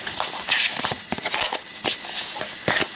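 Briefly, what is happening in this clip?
A deck of oracle cards being shuffled hand to hand.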